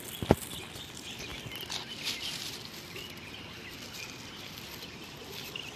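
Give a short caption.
Small birds chirping in short twittering runs over a steady outdoor hiss.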